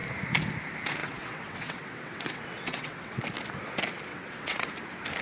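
Footsteps on dirt and gravel: irregular steps and scuffs over a steady background hiss.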